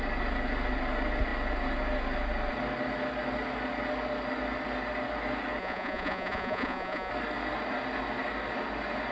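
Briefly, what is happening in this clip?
Heavy diesel engine idling steadily.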